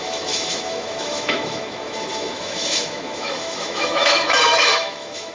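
Metal cookware being handled: a few light knocks, then a louder clatter of pot and lid with a brief ring about four and a half seconds in.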